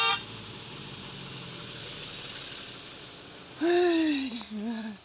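Insects, likely cicadas, buzzing in pulses of about a second each. A brief loud tone sounds at the very start, and about four seconds in a hooting call falls in pitch.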